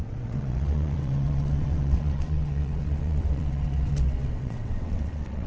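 1994 Subaru Sambar van's 660 cc four-cylinder engine driving through its freshly rebrushed e-CVT, heard from inside the cab over low road rumble: a steady engine hum that rises in pitch about half a second in, holds, and eases back down near the end.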